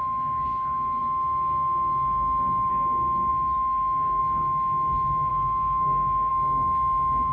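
Emergency Alert System attention signal for a severe thunderstorm warning, played through a TV speaker: one steady high-pitched tone, held for several seconds and stopping just before the end.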